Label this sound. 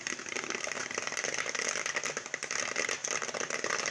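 popcorn machine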